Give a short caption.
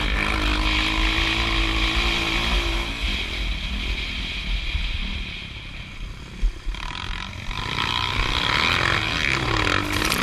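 A motocross bike's engine, heard from on board, revving hard and rising and falling in pitch over and over as the rider accelerates and shifts gears.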